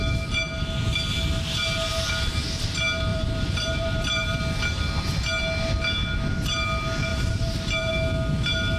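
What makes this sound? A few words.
steam locomotive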